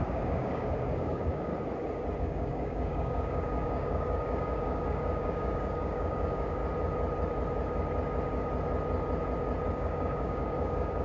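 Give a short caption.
NSW 421 class diesel locomotive's Alco engine idling close by, with a steady rapid low throb.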